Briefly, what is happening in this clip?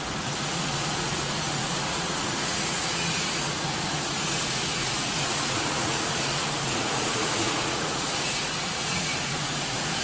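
BOPP film coating machine running: a steady, even whirring noise with a low hum underneath.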